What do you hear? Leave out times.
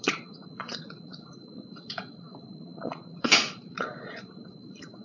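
A person chewing a mouthful of banana with cinnamon: soft, wet mouth clicks and smacks.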